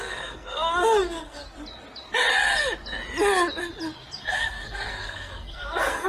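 A young woman sobbing: gasping breaths broken by several short, wavering cries that slide down in pitch.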